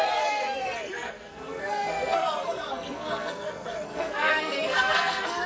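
Excited chatter of a small group of people, several voices talking over one another.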